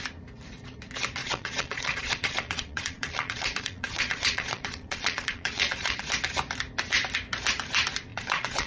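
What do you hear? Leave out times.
A deck of tarot cards being shuffled by hand.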